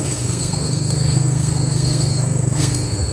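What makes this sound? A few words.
insect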